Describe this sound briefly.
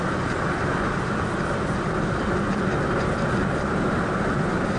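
Steady rushing noise of wind and bicycle tyres on asphalt during a fast downhill ride.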